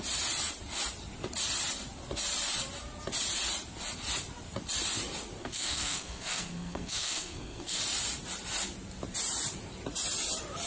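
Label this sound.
winnowing tray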